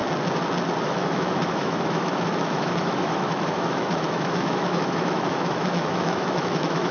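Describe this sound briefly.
Steady cabin noise of a jet airliner in cruise, heard from a window seat: an unbroken rush of engine and airflow noise with a low hum underneath.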